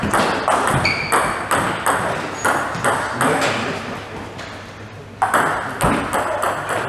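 Table tennis rallies: a celluloid-type plastic ball clicking back and forth off bats and a Cornilleau 740 table at a quick, even pace, about three hits a second. The hits stop for about a second just past the middle, then a second rally starts.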